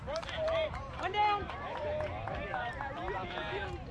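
Indistinct voices of several people talking and calling out at once, with one louder shout about one and a half seconds in.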